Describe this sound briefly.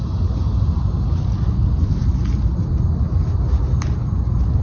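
Crickets trilling steadily at a high pitch over a low steady rumble. A few faint rustles and snaps come from tomato foliage being handled and pulled off.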